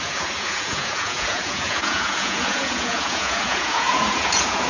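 Steady hissing background noise, with a short sharp click about four and a half seconds in.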